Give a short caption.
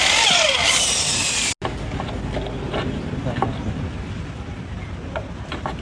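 Makita electric drill boring into hardwood in several runs, the motor pitch sweeping up and down as the bit bites and eases.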